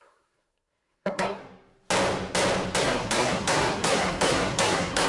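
Hammer blows on a recovery truck body's steel frame, knocking out a dent: one strike, then a fast, even run of heavy blows about two and a half a second, with the steel ringing under them.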